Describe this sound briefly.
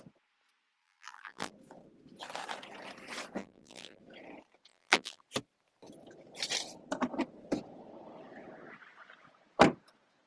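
Gear being handled in an SUV's open rear cargo area: rustling, scraping and clattering, with a few sharp knocks.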